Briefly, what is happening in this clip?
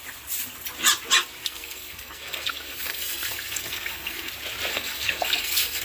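Fattening pigs eating feed at a trough: steady chewing and snuffling.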